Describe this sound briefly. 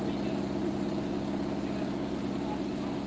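Richpeace high-speed multi-head mixed chenille embroidery machine sewing.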